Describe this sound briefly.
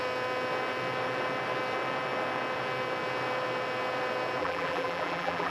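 Sky Surfer RC plane's electric motor and propeller heard from a camera on board.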